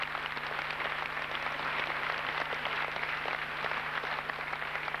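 Audience applauding steadily, with a steady low hum underneath.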